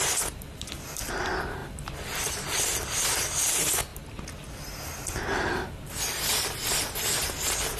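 Wet licking and sucking mouth sounds on two twist-pop lollipops held together, picked up close to the microphone. They come in about five bursts with short pauses between.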